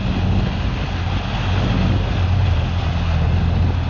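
ATV engine running hard at steady revs while its tyres spin in deep mud, flinging it up, with the quad stuck in the hole.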